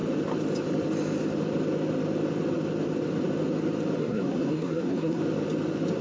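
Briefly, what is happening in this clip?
Steady low machine hum running unchanged, with a few faint light clicks of small plastic model parts being handled.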